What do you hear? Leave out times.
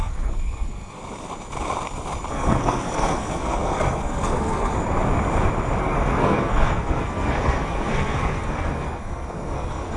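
Wind buffeting the microphone, with the hiss and scrape of sliding over snow, while riding down a ski slope.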